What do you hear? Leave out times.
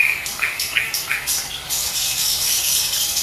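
Nightingale singing: short repeated notes, a high buzzing stretch.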